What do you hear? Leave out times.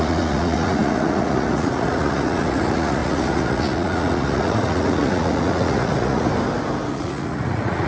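Heavy diesel trucks passing close by on a road: a steady low engine drone with tyre and road noise.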